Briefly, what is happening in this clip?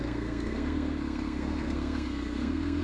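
Dirt bike engine running steady and hard under load, ridden up a rocky hill climb.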